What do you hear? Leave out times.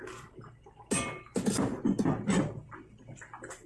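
Kitchen clatter of dishes and utensils: scattered light clicks.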